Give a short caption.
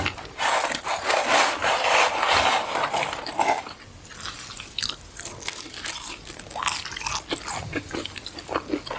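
Close-miked eating: biting and chewing with many sharp crunches.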